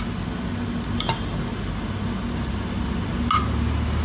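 A few light taps and then one sharp clink of tableware about three seconds in, over a faint steady hum.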